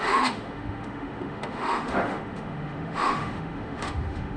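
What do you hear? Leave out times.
Hand knife cutting through leather.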